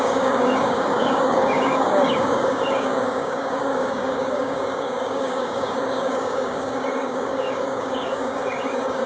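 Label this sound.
honeybees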